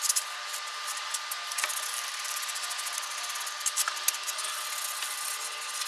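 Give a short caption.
Small hand brush scrubbing grease off a steel front crossmember.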